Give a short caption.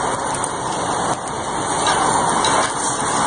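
Steady rushing hiss of a gas grill cooking chicken strips: the burners running and the meat sizzling on the grate.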